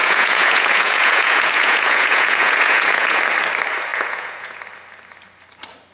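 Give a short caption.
Audience applauding.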